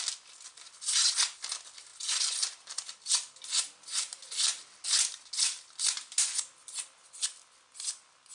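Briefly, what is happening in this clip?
Edge of a freshly restored butcher knife slicing through sheets of paper in a sharpness test.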